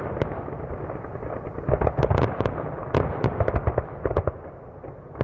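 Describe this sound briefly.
Aerial firework shells bursting in rapid volleys.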